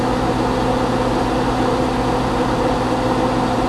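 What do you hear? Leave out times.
Steady machine hum with several even tones, unchanging throughout, like a fan or small motor running on the bench.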